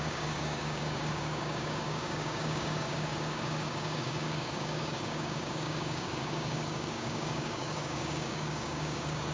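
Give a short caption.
Large band sawmill running steadily, its blade sawing through a trembesi (rain tree) log.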